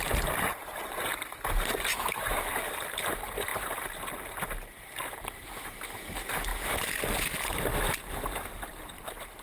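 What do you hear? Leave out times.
Whitewater rapids rushing and splashing against a kayak, with short splashes from the water and paddle.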